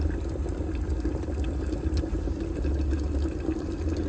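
Wood fire burning under a lidded cooking pot on a brick stove: a steady rushing noise with scattered small crackles.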